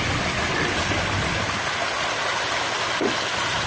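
Water from a pond's rock waterfalls and spillway bowls splashing and trickling into the pool, a steady even rush. A short thump about three seconds in.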